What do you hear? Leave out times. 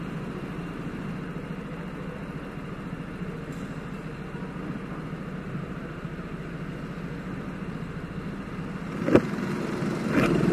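Go-karts running.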